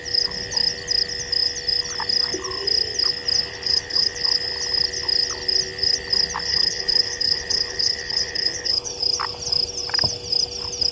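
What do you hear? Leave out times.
Night chorus of frogs and insects.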